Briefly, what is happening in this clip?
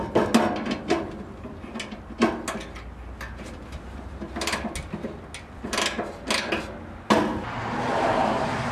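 Scattered sharp metallic clicks and knocks from a wrench and nuts on the wood chipper's chute bolts as they are undone.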